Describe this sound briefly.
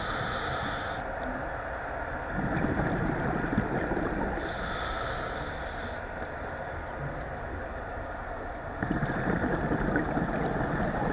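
Scuba diver breathing through a regulator underwater.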